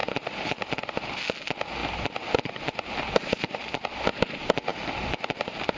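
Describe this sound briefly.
Fireworks display firing without pause: a dense, continuous run of crackling and popping from aerial bursts, with frequent sharper bangs standing out.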